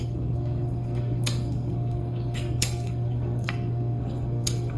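Close-up chewing of chicken, with a few scattered wet mouth smacks and finger-licking clicks over a steady low hum.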